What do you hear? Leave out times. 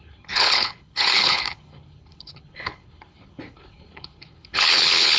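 Cordless power tool running bolts down in five bursts.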